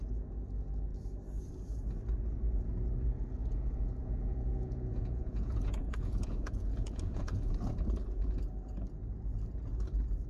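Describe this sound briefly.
2005 Toyota Prado 4WD driving over a rough dirt track, heard from inside the cabin: a steady engine hum and heavy low rumble.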